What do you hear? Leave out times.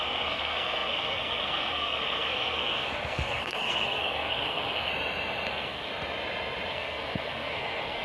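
Steady radio static hiss from a ghost-radio (spirit box) app.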